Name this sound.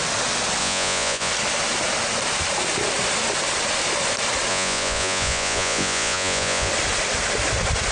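waterfall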